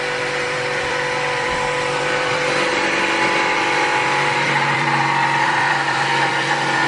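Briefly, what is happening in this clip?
Handheld electric power tool running steadily on a kitchen base unit.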